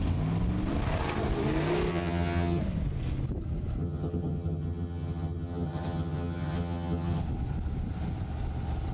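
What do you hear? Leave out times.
Off-road rock crawler's engine working under load as it climbs a rock ledge.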